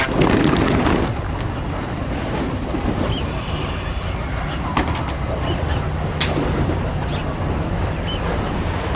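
Domestic pigeons close by: a burst of wing flapping about half a second to a second in, then faint short bird chirps and two sharp clicks.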